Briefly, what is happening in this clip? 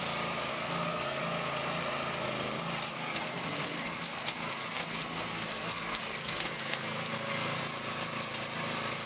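Small gasoline engine of a walk-behind trencher running steadily, its pitch dipping slightly a couple of times.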